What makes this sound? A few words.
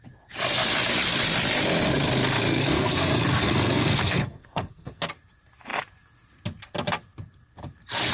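electric ratchet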